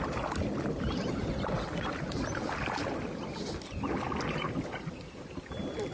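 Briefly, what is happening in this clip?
Hooked channel catfish splashing and thrashing in the shallows at the shore, faint, irregular splashes over a low rush of wind on the microphone.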